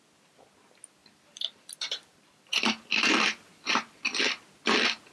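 Mouth-close crunching of puffed pork crackling being chewed, loud, sharp crunches about two a second starting about halfway in, after a few faint clicks.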